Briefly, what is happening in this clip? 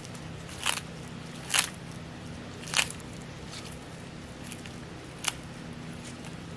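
Sulcata tortoise biting into and tearing crisp lettuce leaves: several short, crisp crunches.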